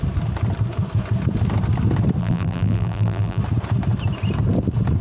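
Motorbike engine running at low revs, with knocks and rattles as it rolls over a rough, rutted dirt track.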